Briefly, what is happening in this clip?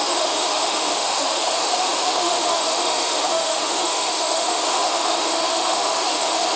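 1000Kv brushless motors of a homemade quadcopter, driven by BLHeli ESCs, running as a steady high whine, their pitch rising and falling several times as the throttle is worked.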